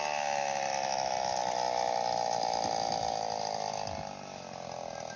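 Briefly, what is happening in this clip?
Small petrol engine of a saw ripping a log lengthwise.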